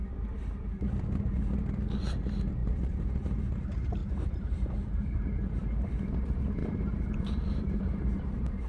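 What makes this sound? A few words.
ATV engine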